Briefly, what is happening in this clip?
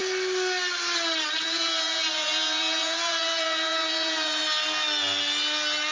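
Cheap no-name 800-watt trim router running with a high motor whine while cutting wood.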